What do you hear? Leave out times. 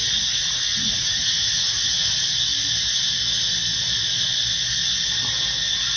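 Steady, high-pitched chorus of insects.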